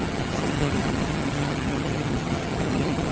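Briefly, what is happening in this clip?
Interior running noise of an ex-JR 203 series EMU motor car (MoHa 202) at speed: a steady rumble of wheels on rail with motor and gear noise.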